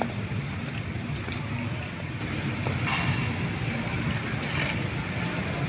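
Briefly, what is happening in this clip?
Steady low background rumble, with a few brief higher-pitched sounds scattered through it.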